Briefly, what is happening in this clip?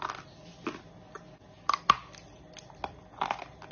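Biting and chewing a dry chunk of edible chalk.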